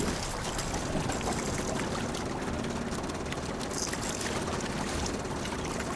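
Steady rush of river water around a boat, with a faint steady low hum underneath.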